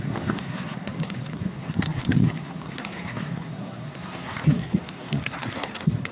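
Small waves lapping against a rocky shore, with wind on the microphone, and a few short knocks and clicks on top, the loudest a little over one and a half seconds in and near the end.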